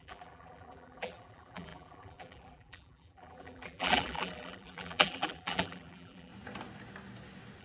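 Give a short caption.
Large inkjet printer pulling in a sheet of brown paper and printing on it: irregular clicks and clunks from the paper feed and print-head carriage.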